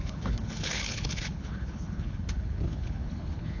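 Plastic shopping bags rustling and a cardboard product card being handled, loudest in the first second and a half, over the steady low hum of a car's idling engine.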